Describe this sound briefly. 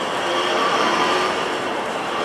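Street traffic.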